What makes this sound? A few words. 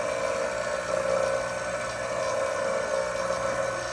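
espresso machine pump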